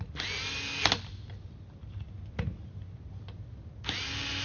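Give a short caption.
Cordless electric screwdriver driving screws into a plastic cheek rest at a reduced torque setting.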